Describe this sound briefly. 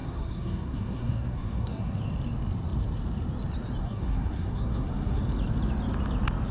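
Outdoor street ambience: a steady low rumble of wind on the microphone.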